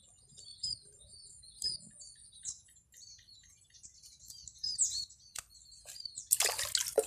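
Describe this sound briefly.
Small birds chirping in short repeated calls, over a thin steady high-pitched tone.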